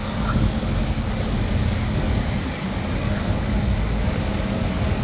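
Vintage bus engine running, a steady low rumble.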